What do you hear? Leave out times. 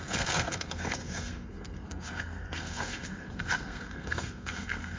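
Plastic film being torn and peeled off a packaged tray of raw chicken thighs, with crinkling of the wrapping and a few sharp clicks.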